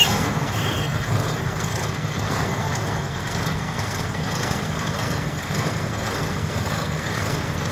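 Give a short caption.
Truck engine running steadily at a crawl, heard from inside the cab.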